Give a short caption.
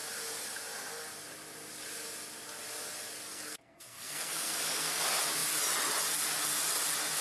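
Electric pressure washer jet hissing loudly as it blasts water onto surfaces, with a steady hum underneath.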